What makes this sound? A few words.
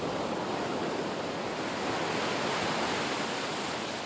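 underwater water noise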